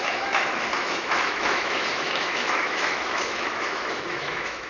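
Audience applauding in a large hall, a steady clapping that dies away near the end.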